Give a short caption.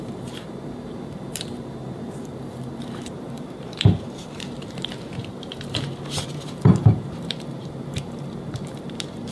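Silicone spatula mashing and stirring softened cream cheese in a glass bowl.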